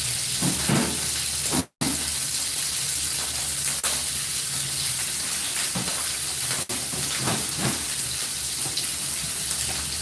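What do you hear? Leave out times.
Red spice paste sizzling as it fries in oil in a metal wok, with a steady hiss.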